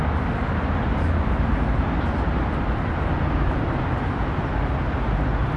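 Steady rumble of wind and rolling noise from travelling along a paved path, with no horn or other distinct event.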